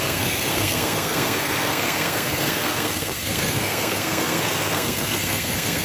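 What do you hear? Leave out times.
Angle grinder with a thin cutting disc cutting through car spring steel, a loud steady grinding whine.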